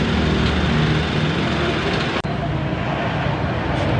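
Honda CR-V's four-cylinder engine idling steadily in park, just after the transmission has been run through all the gears for a fluid-level check.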